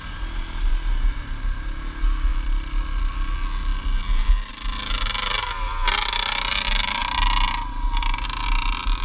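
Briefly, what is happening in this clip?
Yamaha dirt bike engine running under way, heard from a camera mounted on the bike, with wind rush on the microphone.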